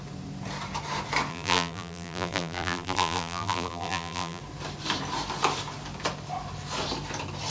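A small reed diffuser box and its sticks being handled and opened: irregular light taps, clicks, scrapes and rustles of packaging.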